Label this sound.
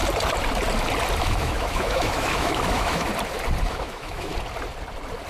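ocean waves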